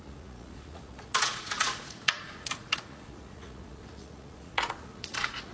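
A carrom striker flicked across the board and clacking into the carrom men: a quick burst of sharp clicks as pieces hit one another and the board's frame, then a few scattered single clicks. Two more sharp clicks near the end.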